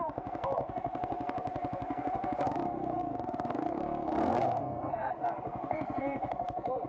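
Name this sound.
motorcycle engine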